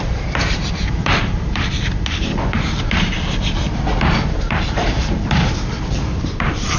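Chalk writing on a blackboard: irregular sharp taps and short scratching strokes, with a longer scratch near the end as a line is drawn, over a steady low room rumble.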